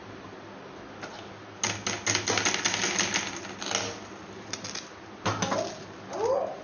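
Oil-coated brinjal skin crackling and spitting over a gas burner flame: a rapid run of sharp crackles starting about one and a half seconds in and lasting a couple of seconds, then a few scattered pops.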